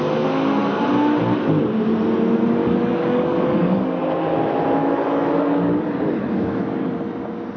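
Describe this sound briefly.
Audi R8's V10 engine passing by.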